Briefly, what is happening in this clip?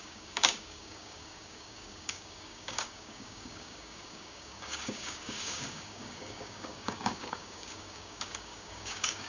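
Several sharp metallic clicks and taps, with a little soft rustling, as a shotgun trigger group is handled and a hex key pushes out the safety detent retaining pin and is laid down. A steady low hum runs beneath.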